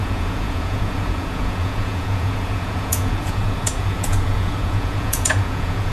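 A few sparse computer mouse clicks, some in quick pairs, made while selecting options in a web page, over a steady low hum.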